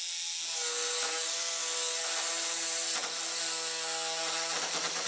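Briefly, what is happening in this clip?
Handheld rotary power tool cutting through the fiberglass nose of a model jet fuselage. The motor runs at a steady high note, and several times the note drops away briefly into a rougher grinding as the cutter bites.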